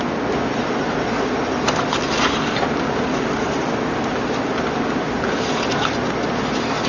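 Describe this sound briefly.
Clear plastic sticker sheets and their paper interleaves handled and turned: soft rustling with a few crisp crackles.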